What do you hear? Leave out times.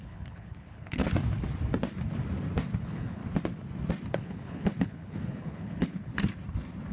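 Fireworks display going off: a rapid string of sharp bangs and crackles.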